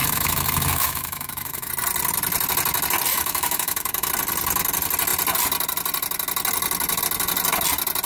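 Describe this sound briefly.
Gamewell fire alarm punch register and alarm box mechanism running through an alarm cycle: a steady mechanical whirring rattle.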